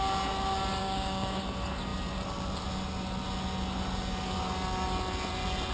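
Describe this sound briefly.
Electric motor and propeller of an RC paramotor model droning overhead, a steady hum that fades a little and swells again as it flies.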